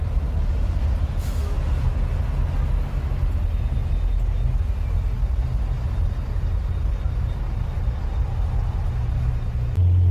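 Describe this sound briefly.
Hino truck's diesel engine running as the truck drives slowly, heard from inside the cab as a steady low drone.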